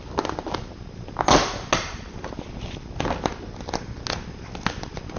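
Sheet of white carbon-fiber vinyl wrap film crackling and snapping as it is handled and peeled up from a motorcycle plastic panel to be re-stuck. Irregular sharp crackles, the loudest about one and a half seconds in.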